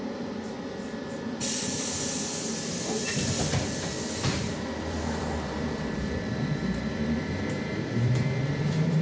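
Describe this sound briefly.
Cabin sound of a moving VMZ-5298.01 trolleybus: the electric traction drive whines in steady tones over road and body rumble.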